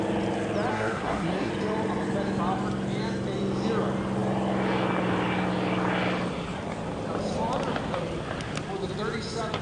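Supermarine Spitfire Mk IX's Rolls-Royce Merlin V12 engine running at a steady low-power note as the fighter comes in to land with its gear down. The note drops a little about six and a half seconds in.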